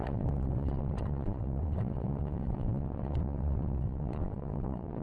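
Steady wind rushing and buffeting over the microphone of a camera riding on a high-power rocket as it descends under its parachute, with a few light ticks scattered through.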